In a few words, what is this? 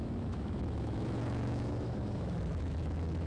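motorcycle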